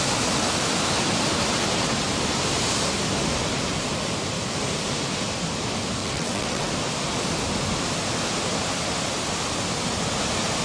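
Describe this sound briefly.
Steady rushing roar of ocean surf breaking, with no distinct crashes standing out.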